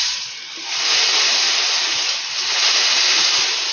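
Steady hiss from a covered pot of cinnamon water heating on the stove, dipping briefly about half a second in.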